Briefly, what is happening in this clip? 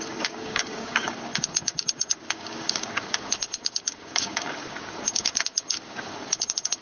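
Kitchen knife chopping bottle gourd on a wooden chopping board. It comes in bursts of quick, sharp taps of the blade against the board, with short pauses between them.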